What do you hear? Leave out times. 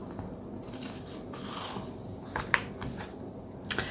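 A picture book's paper page turned by hand: a faint rustle of the page sliding over.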